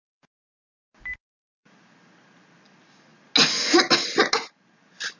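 A person coughing several times in quick succession, a rough, sickly cough, with a short blip about a second before. The coughs come again briefly near the end.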